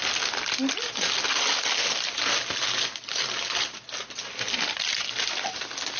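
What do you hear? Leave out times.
Gift wrapping crinkling and rustling in irregular bursts as a flat present is unwrapped by hand.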